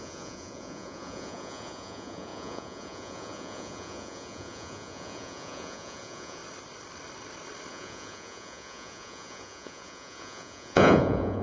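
Lumps of sodium metal fizzing steadily as they react with the water in a tub, then one sudden loud bang about ten and a half seconds in as the sodium explodes, dying away over about a second.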